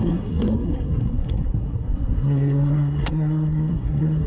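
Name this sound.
car engine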